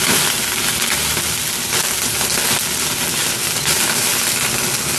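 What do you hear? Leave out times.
Oil-marinated chicken pieces sizzling on a wire grill over a charcoal fire: a dense hiss with crackles and pops, getting louder as more pieces go on.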